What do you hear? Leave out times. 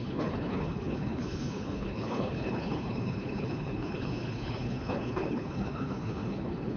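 R142 subway train pulling into an underground station and braking to a stop.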